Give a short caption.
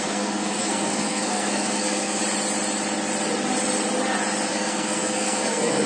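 Steady drone of running machinery with several fixed tones.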